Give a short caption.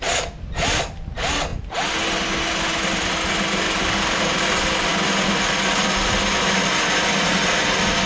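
Milwaukee cordless drill boring through clamped steel angle. A few short trigger blips start it.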